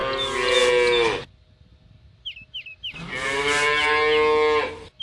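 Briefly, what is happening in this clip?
Cattle mooing.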